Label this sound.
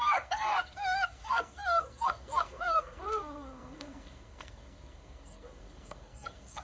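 puppy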